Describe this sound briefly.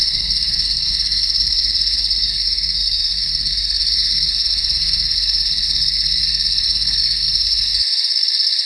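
Night ambience: insects chirring steadily at a high pitch over a low hum.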